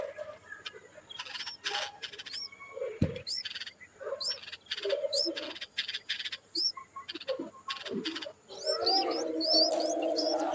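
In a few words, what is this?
bird chicks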